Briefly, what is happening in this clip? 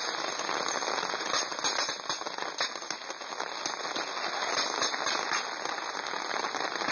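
Steady rain hiss with scattered, irregular sharp pops of paintball markers firing.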